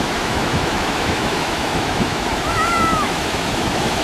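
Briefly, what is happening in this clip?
Ocean surf breaking on a beach, a steady rushing wash, with wind buffeting the microphone.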